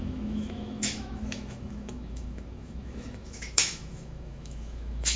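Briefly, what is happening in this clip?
Scissors snipping cloth.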